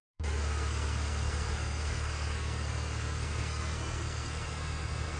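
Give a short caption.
Steady in-cabin noise of a car driving on a wet, snowy road: a low engine and road drone with tyre hiss.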